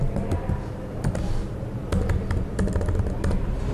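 Computer keyboard typing: faint, irregular keystrokes, a handful of clicks a second.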